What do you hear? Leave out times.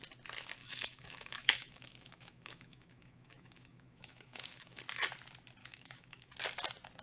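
Shiny plastic wrapper of a Magic.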